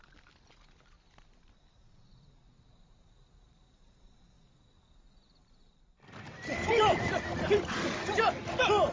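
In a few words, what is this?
horse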